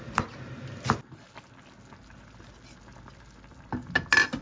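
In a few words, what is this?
knife chopping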